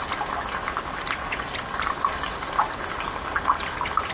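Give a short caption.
Water trickling and dripping steadily.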